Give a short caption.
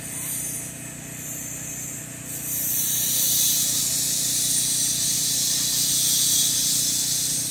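Steam hissing from a miniature live-steam locomotive as it pulls away, the hiss swelling and easing, over the steady low hum of a farm tractor's engine idling.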